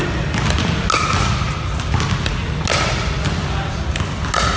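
Pickleball paddle striking a plastic pickleball three times, about every second and three-quarters, each a sharp pop with a short ring, as the tethered Pickleboing trainer ball is volleyed back and forth.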